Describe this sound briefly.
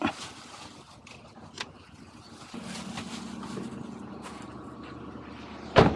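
Getting out of a parked Suzuki car: scattered clicks and handling noises.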